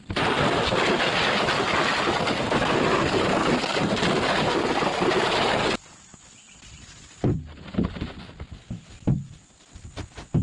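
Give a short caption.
Garden hose spraying water onto the steel bed of a pickup truck.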